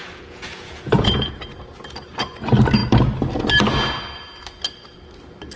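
Heavy steel parts of a tractor axle differential clunking and clinking as the carrier, with its ring gear and tapered bearings, is worked loose and lifted out of its cast-iron housing. A string of knocks begins about half a second in; the loudest comes near the middle and leaves a metallic ring hanging for about a second.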